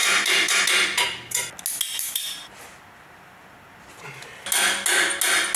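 Metal hand tool clicking rapidly against metal in a car's engine bay, about four or five sharp clicks a second, stopping for a second or two around the middle and then starting again. It is an attempt to work loose a seized part soaked in penetrating oil, and the part does not come free.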